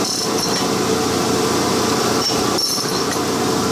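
Abrasive Machine Tool Co. Model 3B surface grinder running, its abrasive wheel grinding a forged steel knife blade while the table feeds automatically in slow mode. A steady, even hum with a constant hiss. The wheel is due for dressing.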